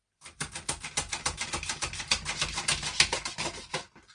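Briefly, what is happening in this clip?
Tupperware Mando Junior mandoline slicer worked rapidly back and forth with its food holder, slicing the last remnant of a vegetable.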